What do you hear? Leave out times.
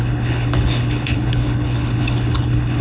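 A silicone pastry brush dabbing marinade onto a swordfish steak on a ceramic plate: soft wet brushing with a few scattered light clicks of the brush against the plate, over a steady low hum.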